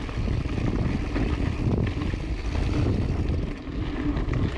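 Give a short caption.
Mountain bike ridden fast down dirt singletrack: tyre and bike noise over the trail with heavy wind rumble on the microphone.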